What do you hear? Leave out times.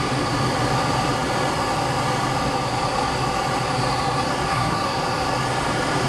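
Steady rush of airflow inside a glider's cockpit on final approach, a continuous noise with faint steady whistling tones in it.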